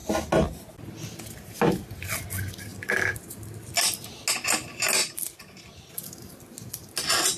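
Steel bar set down on a steel plate with a sharp metal clank, followed by two more knocks about a half and one and a half seconds in. Then a run of small metallic clicks as ball bearings are handled and placed on the plate, and a short scrape near the end.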